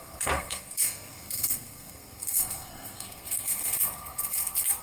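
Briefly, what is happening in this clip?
A kitchen knife cutting through a bitter gourd held in the hand.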